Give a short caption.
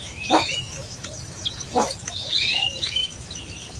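Birds chirping and calling in the background over a steady high-pitched whine.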